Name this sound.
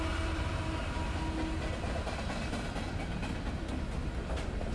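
freight train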